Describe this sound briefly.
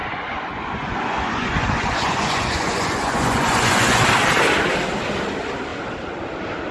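Twin-engine widebody jet airliner on final approach with its landing gear down, passing low directly overhead.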